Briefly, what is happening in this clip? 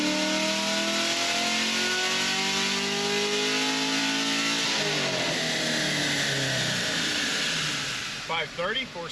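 2017 Chevrolet Camaro V8 with a heads-and-cam package making a full-throttle pull on a chassis dyno.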